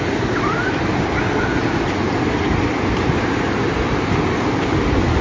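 Moderate surf of the Gulf of Riga washing steadily onto a sandy beach, with wind buffeting the microphone. A few faint, distant high cries sound about a second in.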